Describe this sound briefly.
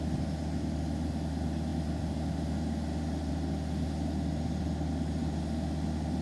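Jacobsen R-311T commercial mower's engine running at a steady speed.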